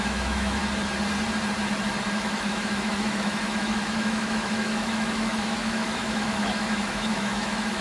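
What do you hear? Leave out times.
Cooling fans of rack-mounted network switches and servers running: a steady rushing noise with a low hum.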